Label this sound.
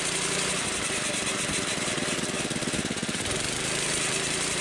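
go-kart engine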